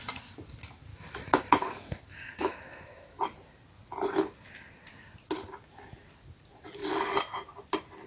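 Scattered light clicks and knocks, about a dozen spread irregularly, as paintbrushes and scallop shells are handled and tapped on a wooden table.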